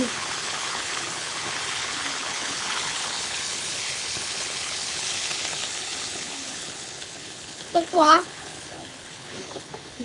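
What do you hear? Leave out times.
Metal spoon stirring and scraping food in a metal pot.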